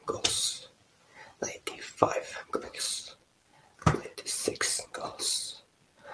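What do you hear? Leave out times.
A man whispering close to the microphone, with sharp hissing 's' sounds and scattered soft clicks between the phrases.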